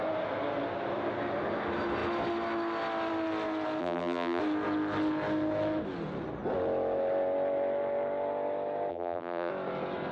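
Ferrari 250 LM's 3.3-litre V12 racing engine running hard at high revs as the car drives away. The note sags slowly, dips briefly about six seconds in, and then runs on at a higher pitch and a little louder.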